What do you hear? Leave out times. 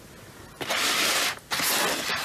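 Light handling of craft materials: two small ringing clinks of hard objects.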